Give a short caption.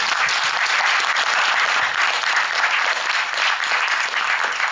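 Audience applauding.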